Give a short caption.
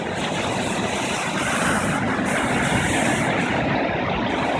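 Rough sea surf, waves breaking and washing up the sand in a steady wash of noise, with wind rumbling on the microphone.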